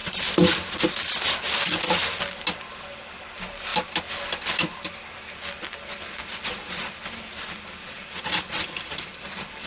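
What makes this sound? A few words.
plastic bag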